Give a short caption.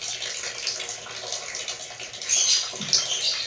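Black-capped lory giving a loud meow-like call.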